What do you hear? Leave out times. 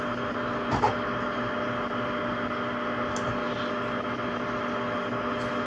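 A steady electrical hum with several fixed tones, heard while the Icom IC-706MkIIG transceiver is keyed in FM to send a tuning carrier into the ATU-100 auto tuner.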